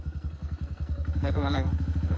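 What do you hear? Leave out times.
Royal Enfield Himalayan Scram single-cylinder motorcycle engine running, a rapid, even pulse of firing strokes throughout.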